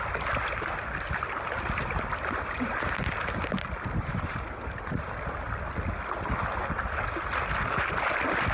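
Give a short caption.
Water lapping and splashing among shoreline rocks: a steady wash with small irregular splashes.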